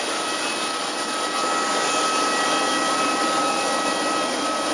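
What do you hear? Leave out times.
Steady, loud machinery noise on an airport apron: a rushing hiss with several steady pitches and a high steady whine, of the kind that aircraft and ground equipment running at the stand make.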